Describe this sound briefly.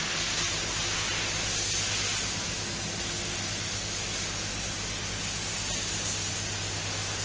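Factory background noise.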